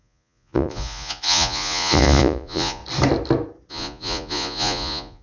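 Power drill driving screws through the base into a 2x4 upright, run in a series of short trigger bursts of uneven length, some with a high motor whine.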